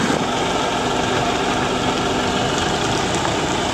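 Steady car noise heard from inside a moving car's cabin: engine and road noise with a faint constant hum.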